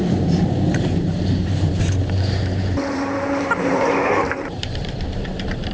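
Chairlift running as the chair carries its riders out of the loading station: a steady low rumble with light clicks and clatter from the chair and ski poles, and a brief humming tone from about two and a half to four and a half seconds in.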